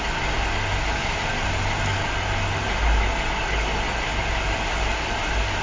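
Steady low rumble under a faint hiss, with no distinct events.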